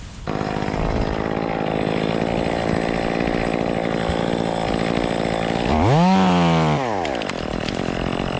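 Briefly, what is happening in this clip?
Chainsaw running under throttle while cutting wood.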